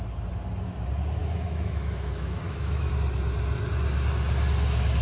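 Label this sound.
car engine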